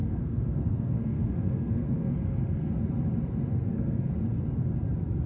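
Jet airliner cabin noise in cruise, heard from a window seat over the wing: a loud, steady low rumble of engines and airflow.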